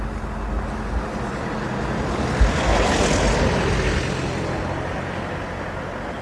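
A vehicle passing by: a noisy rush that grows to its loudest about three seconds in and then fades, with low thumps of wind on the microphone.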